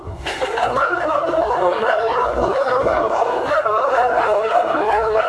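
A group of people vocalising together in a dog-imitation voice exercise: many overlapping sliding calls, mixed with laughter.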